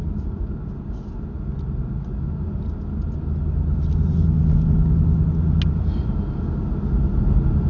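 Steady low rumble of engine and road noise inside a moving car's cabin, growing a little louder midway, with one faint click.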